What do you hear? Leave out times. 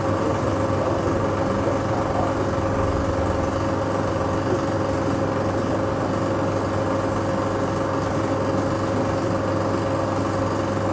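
16 mm film projector running, a constant mechanical hum with several steady tones that does not change.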